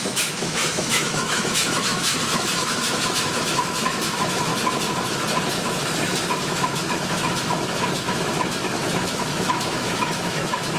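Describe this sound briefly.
Large air-started diesel generator engine firing up. Separate, evenly spaced firing knocks merge into a steady heavy run as it comes up to speed.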